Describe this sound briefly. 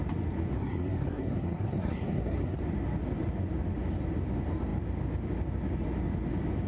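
Steady roar of an Airbus A321's jet engines and rushing air heard inside the cabin during the climb after takeoff, deep and unchanging.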